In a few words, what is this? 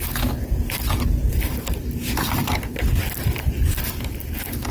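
fishing reel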